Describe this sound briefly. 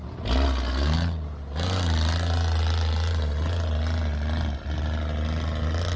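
Nissan Patrol K160's engine running low.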